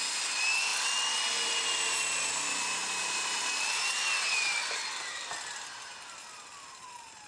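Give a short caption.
Electric polisher with a foam pad running at speed, buffing the clear-coated finish of a wood trim panel, its motor giving a steady high whine.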